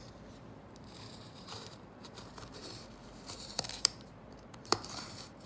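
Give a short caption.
Snap-off utility knife slicing through packing tape on a cardboard box.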